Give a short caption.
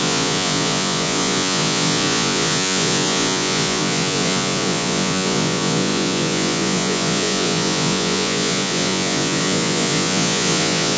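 Rotary carpet-cleaning floor machine (175 rpm type) running steadily, its motor humming as the spinning pad scrubs the carpet.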